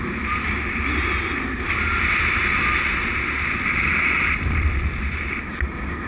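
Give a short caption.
Airflow of a paraglider in flight rushing over the camera microphone, swelling and easing in waves.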